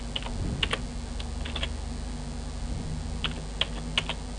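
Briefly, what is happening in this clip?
Typing on a computer keyboard: irregular keystrokes, some in quick runs, over a steady low hum.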